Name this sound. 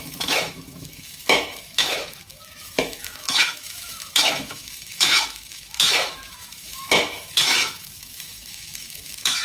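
wok stir-frying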